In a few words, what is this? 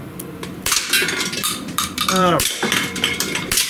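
BB pistol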